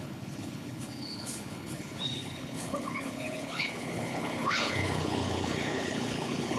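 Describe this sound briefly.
Short, high chirping calls of small animals over a steady low outdoor background.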